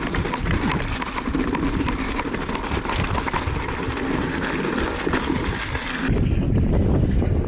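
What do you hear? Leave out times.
Mountain bike rattling and clattering down a rocky trail, tyres crunching over stones, under heavy wind buffeting on the microphone and a flapping rucksack strap.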